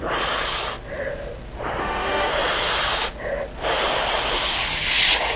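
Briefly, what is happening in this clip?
A person slurping noodles with long breathy draws and several loud short slurps, with small wet chewing clicks in between.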